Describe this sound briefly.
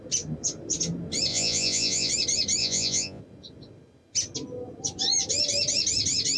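Caged female olive-backed sunbird calling, the calls of a female in breeding condition.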